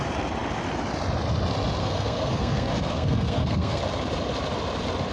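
Water from an electric irrigation tube well gushing out of its outlet pipe and splashing into the pool below: a steady rushing noise.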